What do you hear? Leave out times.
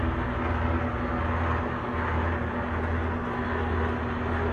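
Monarch 10EE lathe running under power from its single-phase motor and variable-speed drive: a steady mechanical hum with a low, pulsing drone.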